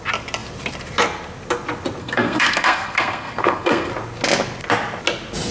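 Plastic wiring-harness connectors and corrugated loom being handled and pushed into their sockets at a truck's firewall: irregular small clicks, taps and plastic rustles. A short steady hiss starts near the end.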